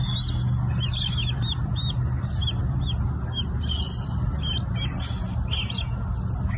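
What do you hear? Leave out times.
Turkey poults peeping: short, high, arched peeps in quick runs, over a low steady hum.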